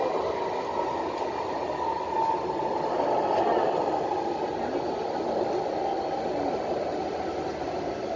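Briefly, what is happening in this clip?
MTR West Rail Line C-Train heard from inside the carriage: a steady rumble of wheels on rail with a faint motor whine.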